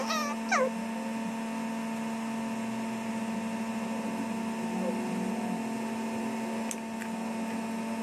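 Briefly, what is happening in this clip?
Steady electrical hum running throughout.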